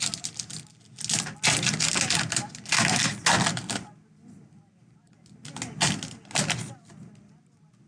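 Foil wrapper of a Donruss baseball card pack crinkling and tearing as it is opened, a dense rapid crackle. It comes in two bursts: a long one lasting about four seconds, then a shorter one about five and a half seconds in.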